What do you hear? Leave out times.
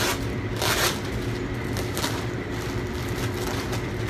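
Clear plastic clothing bag being torn open and crinkled by hand.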